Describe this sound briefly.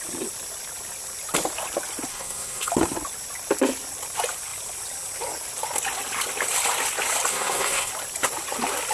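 Laundry being rinsed by hand in a shallow stream: garments lifted and dunked, with splashing and water pouring off them in spells, over the steady trickle of the flowing stream.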